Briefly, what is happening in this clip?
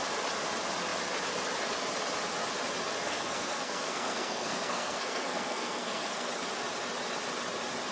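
Rice combine harvester running steadily under load, its engine and cutting and threshing works droning as it harvests partly flattened rice.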